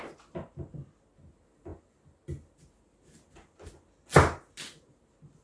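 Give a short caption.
Kitchen knife cutting pumpkin on a wooden chopping board: irregular knocks as the blade goes through the pumpkin and strikes the board.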